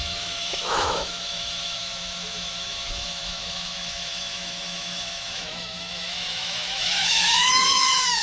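BetaFPV Pavo20 FPV drone's motors and propellers whining at a steady pitch, with a brief whoosh about half a second in. Near the end the whine rises and wavers up and down as the throttle changes.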